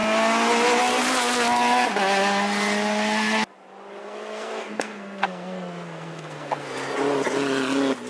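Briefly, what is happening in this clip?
Rally cars racing on a tarmac stage, one after another in short clips. Each engine revs up through the gears and drops back as the driver lifts off for a corner. One of the cars is a Peugeot 106.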